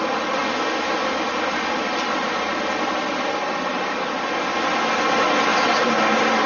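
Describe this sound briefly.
Chrysler 426 Hemi V8 with dual four-barrel carburettors in 1968 muscle cars.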